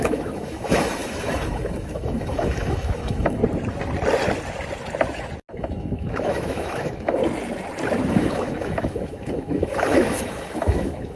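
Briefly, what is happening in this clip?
Wind buffeting the microphone over water slapping against a drifting fibreglass boat's hull, in uneven gusts.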